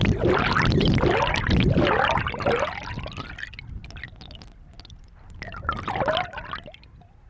Ústí nad Labem-město, Czech Republic - bilina
tak tiekla bilina
Ústí nad Labem-Ústí nad Labem-město, Czech Republic, 6 March 2013